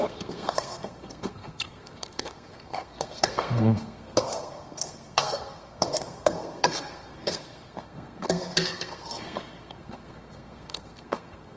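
A metal fork clinking and scraping against a large stainless-steel mixing bowl as food is scooped up from it, in irregular sharp clinks.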